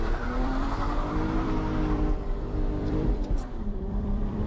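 Lexus IS200's straight-six engine held at high revs under hard acceleration, heard from inside the cabin. The revs drop about three seconds in and settle to a lower steady note near the end.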